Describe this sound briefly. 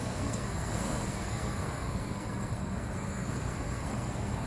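Road traffic.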